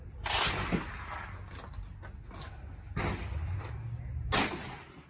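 A Stoeger P3000 12-gauge pump shotgun fires a one-ounce slug: one loud report about four and a half seconds in. Two shorter, sharp clacks come about half a second apart near the start.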